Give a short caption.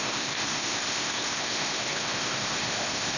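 Waterfall pouring into a pool: a steady, even rush of falling water splashing down.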